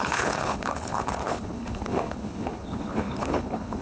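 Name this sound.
chewing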